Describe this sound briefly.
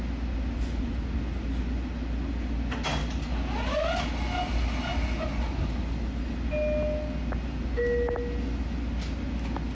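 Inside a Long Island Rail Road electric railcar: the car's steady low rumble and hum.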